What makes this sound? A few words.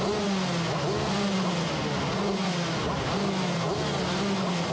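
kart engine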